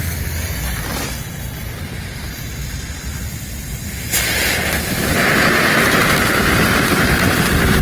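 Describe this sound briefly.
Small Weco ground firework fountains burning with a steady rushing hiss of sparks.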